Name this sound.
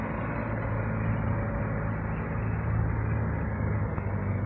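forklift engine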